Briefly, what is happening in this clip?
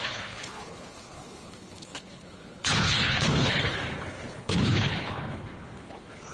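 Black-powder rifle-muskets firing blank charges in a ragged, scattered string of about five shots, each ringing out with a trailing echo.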